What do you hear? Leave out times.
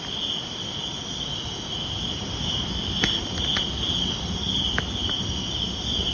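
Crickets chirping in a steady, evenly pulsing high trill, with a few faint, scattered clicks and knocks.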